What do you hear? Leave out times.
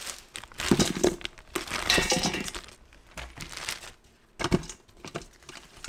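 Frozen bones clattering and clinking into the stainless steel inner pot of an Instant Pot as they are tipped out of zip-top freezer bags. There are several separate knocks, with plastic bags rustling in between.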